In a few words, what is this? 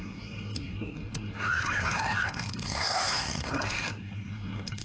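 fish splashing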